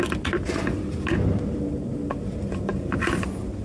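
A few light, scattered clicks and knocks of handling as a rifle's receiver and wooden stock are moved and test-fitted together, the sharpest one a little after three seconds in.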